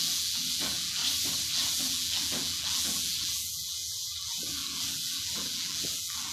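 Onion, tomato and spice masala frying in oil in a steel pan, sizzling with a steady hiss while a wooden spatula stirs it. This is the bhuno stage, with splashes of water added to the frying masala.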